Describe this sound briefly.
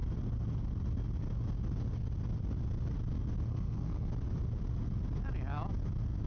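Harley-Davidson Dyna Street Bob's Twin Cam 103 V-twin running at a steady cruise at highway speed, a constant low drone mixed with wind rush. A man's voice talks over it for much of the time.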